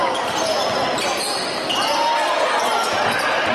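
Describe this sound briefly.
A basketball bouncing on a hardwood gym floor and sneakers squeaking during live play, under indistinct crowd voices, with the echo of a large gym.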